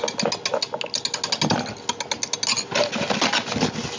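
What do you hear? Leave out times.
Wire whisk beating batter in a ceramic bowl: a fast run of clicks as the tines hit the bowl.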